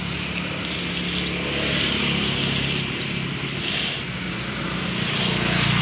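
A steady low motor hum, as of an engine running nearby, under faint outdoor background noise.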